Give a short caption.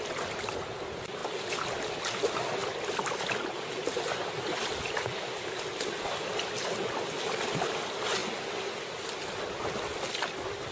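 Choppy sea water splashing and slapping against a moving sea kayak, a steady rush with frequent small, sharp splashes.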